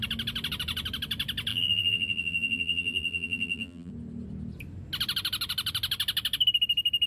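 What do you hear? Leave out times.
Ashy drongo singing.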